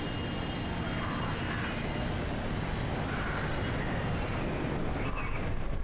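Steady rumbling noise of road traffic, growing a little louder for a second or two near the end.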